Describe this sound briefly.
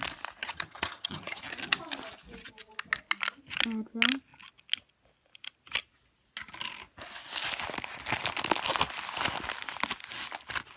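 Rustling and crinkling from handling a fabric first-aid bag and the packaged items inside it, in several long stretches with short pauses between them.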